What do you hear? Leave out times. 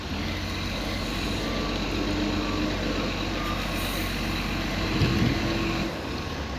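Diesel engine of an Iveco ACCO garbage truck running in a steady low drone.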